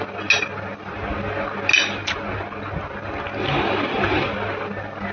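A spoon clinking against a glass serving plate as sweetened flattened rice is scooped from it: two sharp clinks with a short ring, about half a second and two seconds in, and softer scraping later, over a steady low hum.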